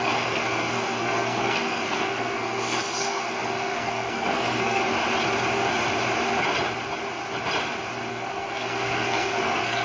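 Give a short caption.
Diesel engine of a rail-bound maintenance-of-way tie machine running steadily, with brief hisses now and then.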